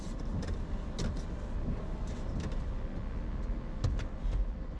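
Car cabin noise while driving: a steady low rumble of road and engine, with a few faint clicks scattered through it.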